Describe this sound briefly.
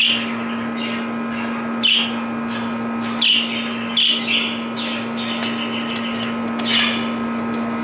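Budgerigars chirping.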